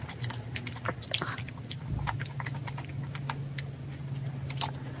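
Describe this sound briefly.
Chewing and biting.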